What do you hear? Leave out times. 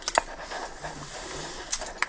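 Climbing hardware on a harness clinking: aluminium carabiners and gear knocking and clicking together.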